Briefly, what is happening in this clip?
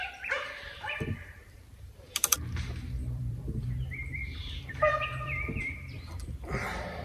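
Manual hand drill cranked by hand, boring an auger bit into a green cypress beam: bursts of rapid clicking from the drill, with several short pitched sounds in between.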